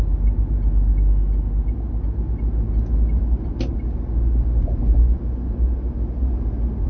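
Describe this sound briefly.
Steady low rumble of a car driving at road speed, with a few brief sharp clicks along the way.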